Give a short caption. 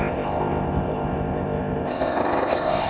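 Onboard audio from an RC plane in flight: wind rushing over the camera microphone along with the whine of the electric motor and propeller.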